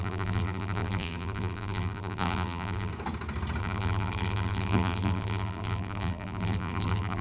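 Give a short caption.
Sonalika DI 750 tractor's diesel engine running as it drives with a tipping trolley in tow, its bed still raised, with frequent sharp knocks and rattles over the drone.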